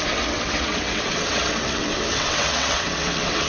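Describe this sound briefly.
Pressure-washer engine running steadily, its pitch wavering slightly, under the hiss of a rotary surface-cleaner head on a pole spraying clay roof tiles.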